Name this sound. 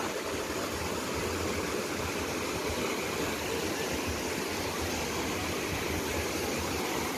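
stream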